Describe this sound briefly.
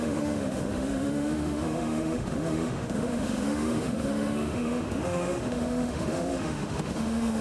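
Dirt bike engine running under way, its pitch rising and falling as the rider works the throttle.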